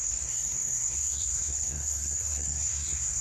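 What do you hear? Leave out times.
Steady high-pitched chorus of insects.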